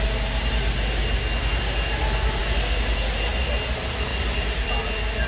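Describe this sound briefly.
Steady low rumble and background chatter of a large indoor hall, with a faint steady high-pitched tone running through it.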